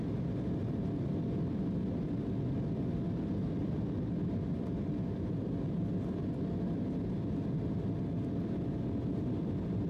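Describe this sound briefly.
Steady cabin noise of an Embraer E175 jet airliner: an even rush of turbofan engines and airflow, with a faint constant tone above it.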